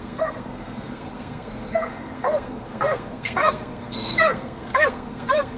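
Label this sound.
dog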